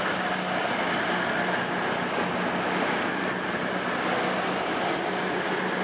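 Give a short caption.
A CrossCountry Voyager diesel multiple unit passes with a steady engine drone and wheel noise.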